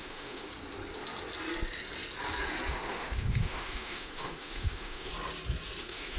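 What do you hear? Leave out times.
Water from a garden hose spraying onto a motorcycle, a steady hissing splash.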